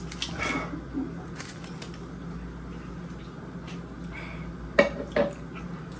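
Foil candy wrapper crinkling as a small chocolate is unwrapped in the first second or so, then quiet chewing. Two short sharp sounds about five seconds in.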